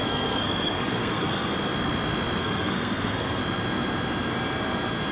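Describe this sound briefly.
Steady hum and hiss of a stationary JR West electric train at a station platform, with several constant high-pitched tones from its running equipment. A few faint short chirps come through now and then.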